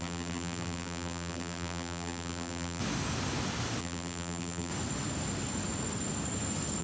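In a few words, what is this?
train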